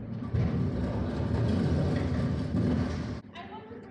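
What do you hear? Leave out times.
Hand pallet jack hauling a heavy pallet of tile over a box truck's floor and the dock plate.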